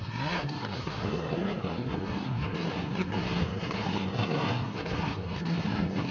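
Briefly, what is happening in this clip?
Several front-wheel-drive demolition derby cars' engines revving hard and changing pitch as they race around and ram each other, with a number of sharp bangs from car-to-car hits.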